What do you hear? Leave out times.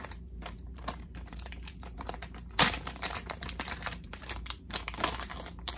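Plastic zip-lock packaging bags crinkling as they are handled and opened, in two stretches of rustling.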